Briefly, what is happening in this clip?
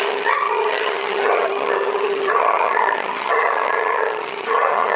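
Basset hound whimpering and yipping again and again in short cries, unhappy at bath time, over the steady hiss and whine of a dog blow dryer.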